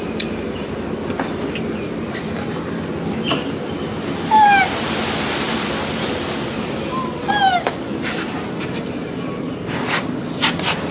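Two short, high-pitched falling cries from a young macaque, about three seconds apart, the first the louder. Faint high chirps and light ticks come and go in between.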